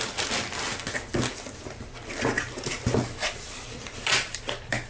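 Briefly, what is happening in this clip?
Plastic bag crinkling and rustling as a bagged jersey and its box are handled, with three sharp knocks.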